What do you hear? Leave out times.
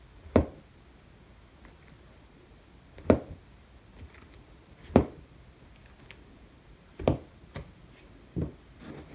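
Rubber-soled high-top canvas sneakers stepping down on a laminate floor.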